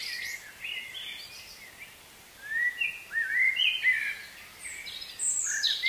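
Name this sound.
bird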